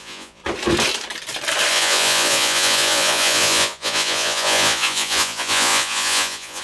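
Clear plastic bag rustling and crinkling as it is handled and lifted out of a cardboard box, with a knock about half a second in and a brief pause near the middle.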